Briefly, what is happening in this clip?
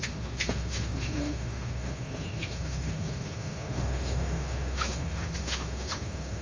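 A steady high-pitched insect drone, with scattered light clicks and taps of piglets' trotters on a concrete floor.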